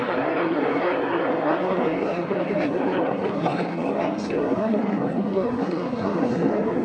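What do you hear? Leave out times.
Jet engines of the Black Eagles' formation of KAI T-50B Golden Eagle jets, a steady loud roar passing overhead.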